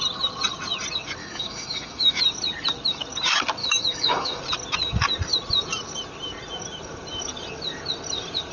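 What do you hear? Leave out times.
Sharp clicks and scrapes of a toddy tapper's knife and hands working the fruit stalk of a palmyra palm.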